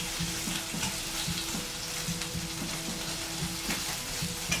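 Food sizzling as it fries in a pan: a steady hiss with scattered crackles and a couple of sharper pops near the end, over a low steady hum.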